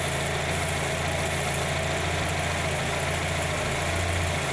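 First-generation Mazda Miata's four-cylinder engine idling steadily, a low even hum.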